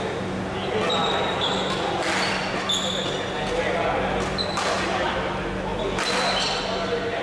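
Badminton rally in a large, echoing hall: rackets strike the shuttlecock three times, about two, four and a half and six seconds in, while shoes squeak briefly on the wooden court floor. Voices chatter in the background over a steady low hum.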